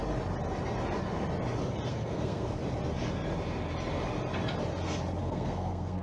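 Brazing torch flame burning steadily as copper air-con tubing is brazed, a dense low rushing noise with a steady low hum underneath.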